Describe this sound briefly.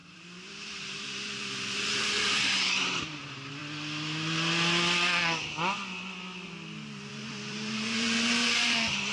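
Off-road race vehicles passing at speed on a dirt track, one after another, about seven passes in all. Each engine revs up as it approaches, changes pitch through gear shifts and fades away, with loud tyre and dirt hiss. Several passes break off abruptly as the next one starts.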